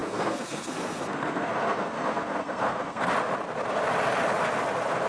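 Wind buffeting the microphone: a steady rushing rumble that grows stronger about three seconds in.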